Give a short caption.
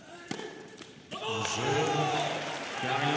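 Tennis rallies on an indoor hard court: a string of sharp racquet strikes on the ball and ball bounces, echoing in a large hall.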